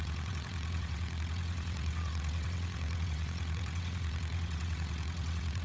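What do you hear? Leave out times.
Light-aircraft piston engines with propellers running.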